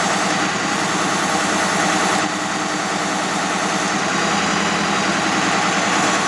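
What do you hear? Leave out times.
Ford F-550 truck engine idling steadily with the PTO engaged, driving the hydraulic pump while the Altec AT37G aerial lift boom is operated.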